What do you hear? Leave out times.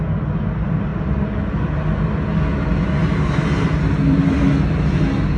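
Tram passing along street tracks below.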